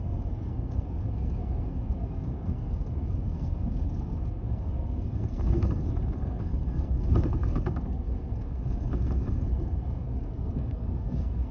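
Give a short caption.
Steady low rumble of a car driving, the road and engine noise of the moving car.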